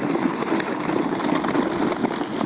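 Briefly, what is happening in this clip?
Steady rolling and crunching noise of the wheels of a husky-pulled rig running over a snowy, icy gravel road.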